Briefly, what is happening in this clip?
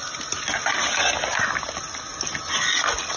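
Metal ladle stirring potatoes and meat in a steel cooking pot: irregular clinks and scrapes against the pot's sides and bottom.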